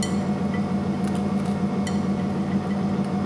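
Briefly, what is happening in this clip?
Light clinks and knocks of a cooking utensil against a pan while fettuccine is added to a pan of cream.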